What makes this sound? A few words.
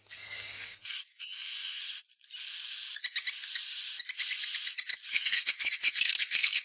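swiftlet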